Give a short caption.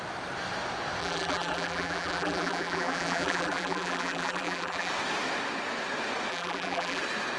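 Waves breaking against the sea wall.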